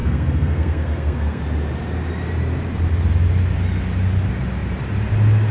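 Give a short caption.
Steady low rumble of traffic.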